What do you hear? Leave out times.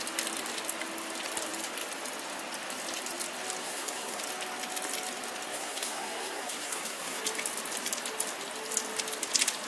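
Steady rain falling on wet pavement, cars and puddles.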